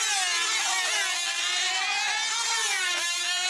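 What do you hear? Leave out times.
Several F2C team-race control-line model aircraft flying laps together, their small high-revving diesel engines giving a shrill whine. The pitch of each rises and falls over and over as the models circle the pilots.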